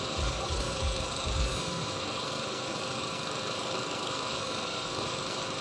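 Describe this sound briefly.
An engine running steadily.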